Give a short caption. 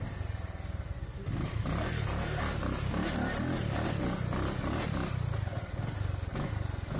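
Motorcycle engine running under throttle over a rough, rocky trail, its pitch rising and falling several times as the rider opens and closes the throttle.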